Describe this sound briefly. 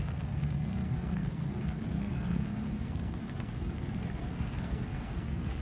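Rain falling over a steady low rumble of city road traffic.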